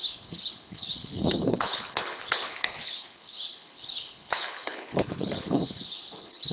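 A Quarter Horse gelding walking on soft arena dirt: muffled hoofbeats with a few sharp clicks, bunched about one and a half seconds in and again about four and a half seconds in. Small birds chirp in quick repeated bursts throughout.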